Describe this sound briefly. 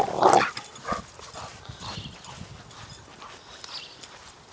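A dog running and playing on grass: quick scattered rustling patter from its paws and its breath.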